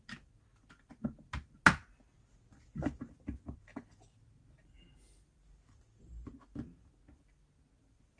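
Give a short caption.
Plastic shell of a Recco steam iron being pried apart with a screwdriver: scattered small clicks and rattles of the housing.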